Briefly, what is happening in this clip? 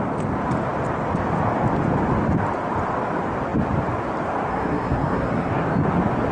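Boeing 747SP's four Pratt & Whitney JT9D turbofans running at takeoff thrust, heard from afar as a steady rushing noise as the jet starts its takeoff roll, with irregular low buffeting thumps of wind on the microphone.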